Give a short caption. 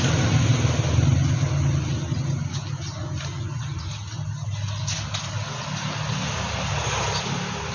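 A motorbike engine passing on the road, its steady low hum slowly fading as it moves away.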